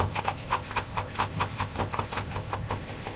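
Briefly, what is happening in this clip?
Fine-tipped pen scratching on sketchbook paper.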